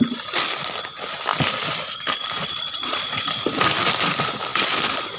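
Night forest insects trilling steadily at several high pitches, with scattered clicks and knocks.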